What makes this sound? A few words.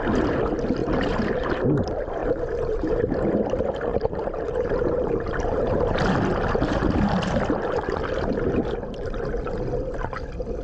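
water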